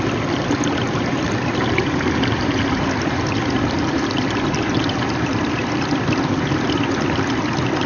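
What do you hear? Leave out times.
Shallow creek water running steadily, swirling around and through a plastic gold pan held down in the current.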